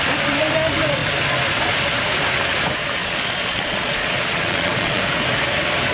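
Crab pieces deep-frying in a kadai of hot oil: a steady sizzle of bubbling oil.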